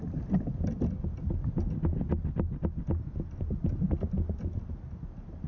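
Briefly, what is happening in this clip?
Wind rumbling on the microphone and water slapping against a plastic kayak hull, with many small irregular knocks and clicks.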